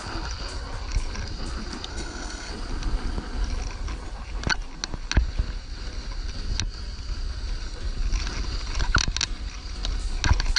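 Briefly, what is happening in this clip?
Snowboard sliding and carving over snow, with wind rumbling on the microphone.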